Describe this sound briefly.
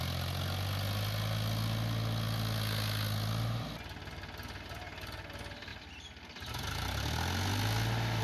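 Powertrac Euro 50 tractor's three-cylinder diesel engine running under load while it drives a rotavator through deep mud.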